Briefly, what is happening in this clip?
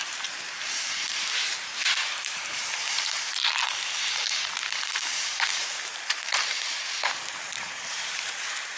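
Small wood campfire crackling.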